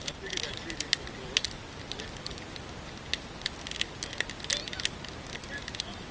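Small campfire of split logs crackling, with irregular sharp pops and snaps several times a second.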